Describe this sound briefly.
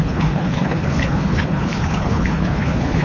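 A German Shepherd puppy chewing raw chicken: wet chewing with many short, irregular clicks. A steady low hum runs underneath.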